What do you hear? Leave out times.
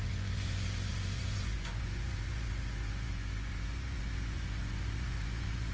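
Case 580E backhoe's diesel engine running steadily while the hoe digs, its note shifting a few times as the work load changes. A few sharp knocks sound over it.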